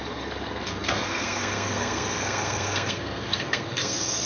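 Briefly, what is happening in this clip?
Small plastic bottle-making machinery running: an extruder and blow-moulding press give a steady, dense mechanical clatter with a few sharp clicks.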